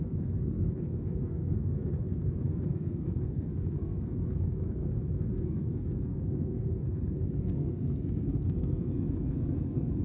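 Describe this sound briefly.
Steady low rumble of cabin noise inside an Airbus A320-family airliner in flight: engine and airflow noise during the descent to land.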